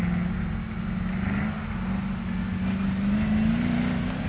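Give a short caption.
Nissan Patrol 4x4's engine revving up and down as it drives off-road.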